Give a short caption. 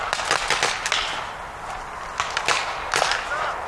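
Paintball markers firing: rapid strings of sharp pops in repeated bursts, with short pauses between them.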